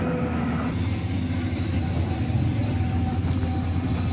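Steady low engine hum, like a motor idling, with an even pitch and no revving.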